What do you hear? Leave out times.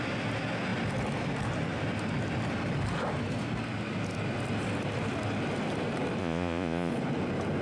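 Turboprop airliner landing, heard inside the cabin: steady engine and propeller noise as the plane touches down and rolls along an unpaved dirt runway.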